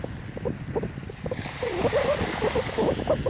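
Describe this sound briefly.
Wind gusting on the microphone over the sea, with slushy, half-frozen seawater washing at the shore in stretches of soft hiss.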